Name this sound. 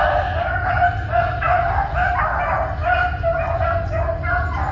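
hound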